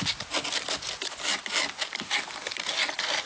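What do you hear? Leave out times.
Roofing felt being handled and worked along a roof edge: irregular scraping, crinkling and tearing sounds mixed with many small clicks.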